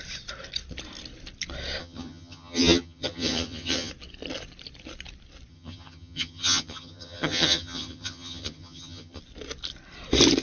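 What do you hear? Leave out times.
Close-miked eating sounds: chewing mouthfuls of bakso and kikil in spicy broth, with a wooden spoon scraping and scooping in the bowl. Sharp mouth and spoon clicks come throughout, several of them loud.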